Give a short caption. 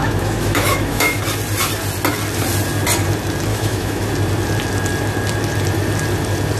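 Chopped garlic sizzling in melted butter in a stainless steel frying pan.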